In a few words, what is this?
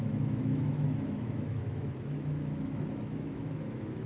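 traffic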